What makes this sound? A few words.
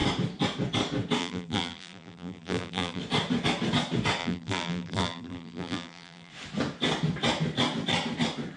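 carpet cutting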